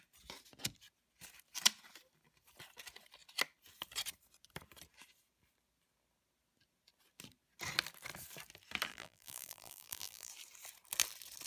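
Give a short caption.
Thin clear CPE plastic packaging bag crinkling and rustling as it is handled and pulled open, in irregular bursts.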